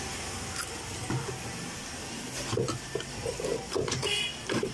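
Handling noise from moving the wires and the wooden speaker-terminal panel inside an MDF speaker cabinet: two sharp knocks about a second apart, with short creaks and rubbing between and after them.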